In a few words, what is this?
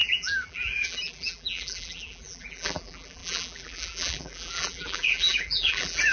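songbird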